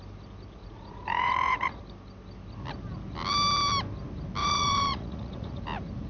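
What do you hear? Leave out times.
An animal calling repeatedly.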